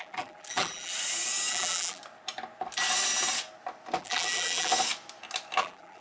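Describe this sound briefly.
Cordless drill/driver running in about six short bursts, backing screws out of a VCR tape mechanism. Each burst whines up to speed and holds a steady pitch. Sharp clicks and rattles come between the bursts.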